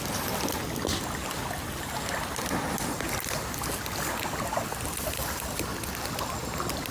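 Small wood fire of dry twigs crackling, with irregular sharp pops, over the steady rush of a flowing stream.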